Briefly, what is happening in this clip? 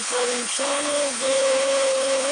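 A man singing a religious hymn (ilahi) in long held, wavering notes on wordless syllables.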